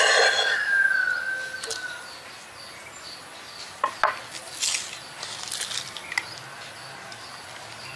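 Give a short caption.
Wooden pestle knocking and grinding in a wooden mortar, crushing chillies, garlic, green onion and tomato, with sharp irregular knocks.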